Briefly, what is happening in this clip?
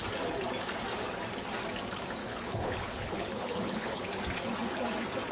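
Steady outdoor background noise with faint voices of people talking in the distance.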